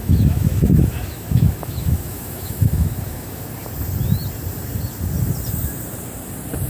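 Wind buffeting a phone's microphone in irregular low gusts, strongest in the first second or so. Faint short bird chirps come through now and then.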